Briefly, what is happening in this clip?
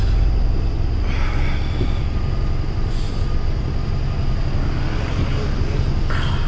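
Truck's diesel engine running steadily while driving, heard inside the cab as a loud, low rumble with a few brief hisses.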